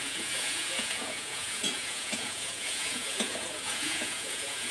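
Spice masala frying in hot oil in a steel kadhai, sizzling steadily as a steel spatula stirs it, with two sharp clicks of the spatula on the pan about two and three and a half seconds in. This is the frying (bhuna) stage of a curry masala, before water goes in.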